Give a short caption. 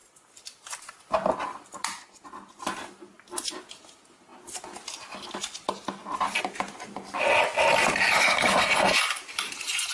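Hands handling a foam-board toy car kit: scattered clicks and rustles from a plastic AA battery holder and peeled double-sided tape.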